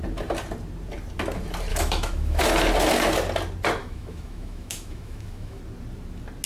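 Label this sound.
sewing machine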